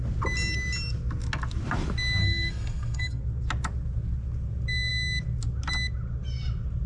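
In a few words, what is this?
electrical tester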